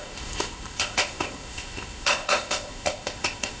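Fingertips tapping the side of a shaken, sealed aluminium Coca-Cola can: a dozen or so light metallic taps in two runs with a short pause between. The taps are meant to settle the fizz before opening.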